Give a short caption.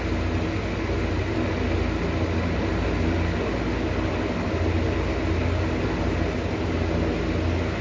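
A steady mechanical hum with a hiss over it, carrying a few faint held tones.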